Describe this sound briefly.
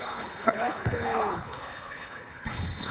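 A basketball bouncing on a hardwood gym floor during play, with players and people courtside calling out.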